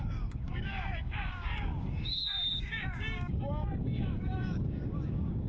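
Several voices calling and talking at once over wind rumbling on the microphone, with a short, steady whistle blast about two seconds in.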